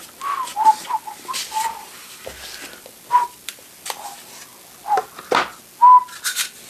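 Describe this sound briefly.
A person whistling a meandering tune of short sliding notes, over scattered sharp clicks, taps and rustles from handling a large-format camera and its fabric bag bellows.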